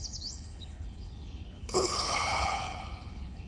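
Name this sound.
sigh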